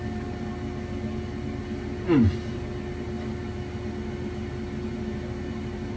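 Air fryer grill running with a steady hum from its fan. About two and a half seconds in, a brief louder sound sweeps steeply down in pitch.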